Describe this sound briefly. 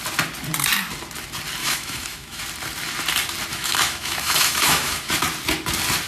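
Plastic bubble wrap crinkling and crackling in irregular bursts as it is cut open and pulled apart by hand.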